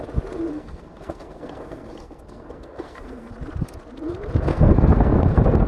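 A pigeon cooing a few times over light outdoor noise. About four and a half seconds in, a loud rush of wind on the action camera's microphone takes over as the electric scooter picks up speed.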